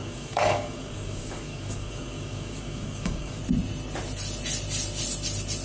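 A sharp knock about half a second in, and a smaller one just before halfway. Then comes quick rhythmic rubbing, about five strokes a second, of hands rolling a piece of yeast dough into a ball on a floured wooden board.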